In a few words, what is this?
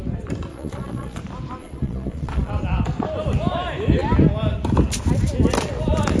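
tennis ball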